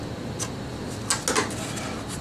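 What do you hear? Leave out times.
Pliers and hands working rubber hoses and spring hose clamps off an engine's intake tube: irregular clicks, scrapes and rubbing.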